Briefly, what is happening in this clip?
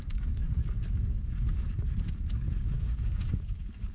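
Mountain bike rattling and clattering down a rough dirt trail, heard through a handlebar-mounted camera: a steady loud rumble of wind buffeting and vibration on the microphone, with many irregular clicks and knocks as the bike bounces over ruts.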